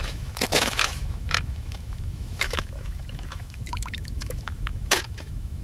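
Plastic ice-fishing tip-up being handled and set over an ice hole: scattered clicks and knocks, the sharpest about five seconds in, with small drips and splashes of water in the hole. A low rumble of wind on the microphone runs underneath.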